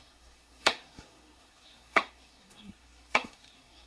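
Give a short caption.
Hands tossing salted eggplant slices in a wooden bowl: irregular rustling with a few knocks.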